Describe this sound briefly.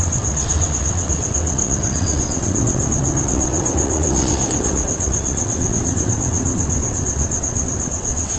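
Night chorus of crickets: a steady, continuous high-pitched trill.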